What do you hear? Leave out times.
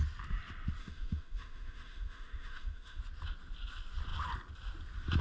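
Skis sliding and scraping over uneven snow, with wind buffeting the action camera's microphone as a steady low rumble.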